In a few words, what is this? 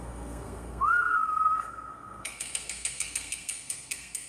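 whistle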